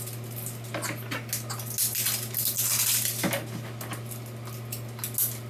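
Plastic wrap crinkling as it is peeled off small plastic slime tubs, with light clicks and taps as the tubs are handled and set down on a table. The handling is busiest from about one and a half to three and a half seconds in, over a steady low hum.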